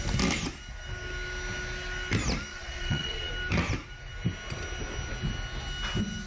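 Drywall hanging work: about six sharp knocks and thumps as a worker moves about and handles tools and board on a wooden plank, the loudest about half a second in and at roughly two and a half and four seconds. Behind them runs a steady mechanical hum with a few fixed tones.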